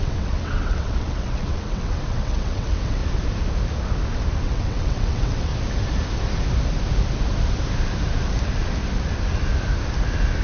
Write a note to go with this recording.
the rusty ferris wheel starts moving and sqeaking in the wind, sounds from the loading of ships at the nearby power station, (SD702, DPA4060)